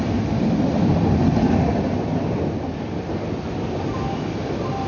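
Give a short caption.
Indian Railways express train coaches passing close by at speed: a steady, loud rumble and rattle of wheels on the rails as carriage after carriage goes by.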